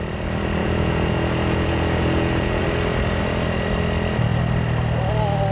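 Suzuki Thunder 125's single-cylinder four-stroke engine, stock inside but fitted with an aftermarket carburettor, running steadily under way with road and wind noise; its note gets louder about two thirds of the way through.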